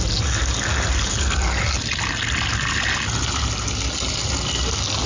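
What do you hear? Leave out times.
Water gushing steadily as die-cast toy tractors and trucks are washed under it.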